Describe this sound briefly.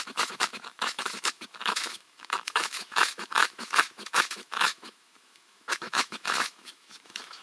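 A tiny FireFly ferro rod being scraped hard and fast, throwing sparks.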